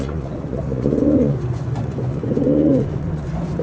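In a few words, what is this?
pigeon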